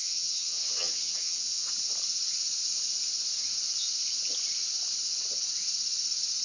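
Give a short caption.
Steady, high-pitched buzzing of summer insects in the woods, with a few short clinks and knocks from the glass of ice being handled.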